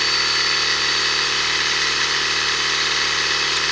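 Small 12-volt vacuum pump running steadily under a PWM motor controller, with a steady high-pitched whine from the PWM switching at about 2 kHz.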